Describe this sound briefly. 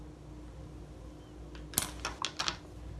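Small plastic makeup items being handled.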